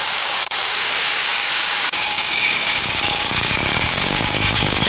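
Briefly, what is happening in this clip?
Pine frame joints being knocked home with a mallet: quick runs of sharp knocks in several groups with short pauses.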